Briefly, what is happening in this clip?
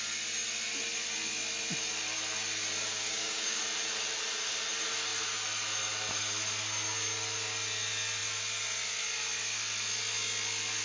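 Align T-Rex 250 micro electric RC helicopter's motor and rotor spooling up.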